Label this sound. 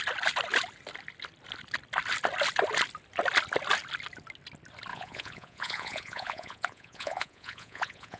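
water sloshing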